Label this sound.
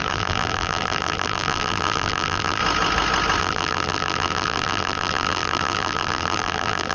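diesel engine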